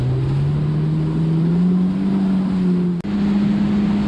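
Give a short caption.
Yamaha FX Cruiser WaveRunner's four-stroke engine running at speed over the rush of water and spray from the hull. The engine pitch rises and falls several times with the throttle.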